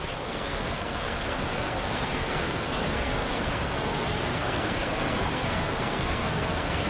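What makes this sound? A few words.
noise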